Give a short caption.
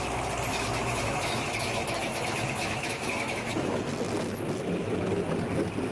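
Engines of classic cars idling as they roll slowly by at parade pace.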